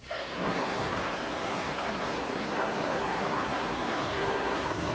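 Water dumped from overhead onto a person, a loud steady rush of pouring and splashing water that starts sharply just after the beginning and keeps on.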